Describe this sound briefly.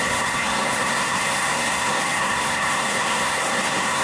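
Steam locomotive standing with a steady, loud hiss of steam venting from low at its front end.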